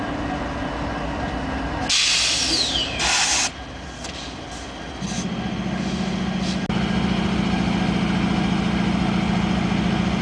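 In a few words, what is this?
diesel locomotive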